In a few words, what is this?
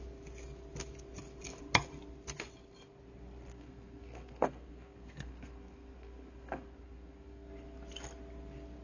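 frying pan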